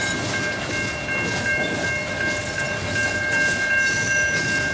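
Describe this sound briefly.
Freight cars rolling past with a steady rumble of wheels on rail. Over it, a grade-crossing signal bell rings as a constant high tone.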